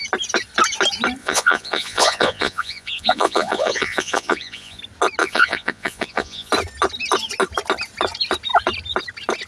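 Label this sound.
francolin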